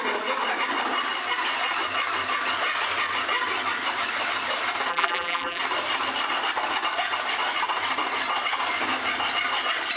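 Hand file rasping on a metal workpiece clamped in a bench vice, a steady scraping that runs on without pauses.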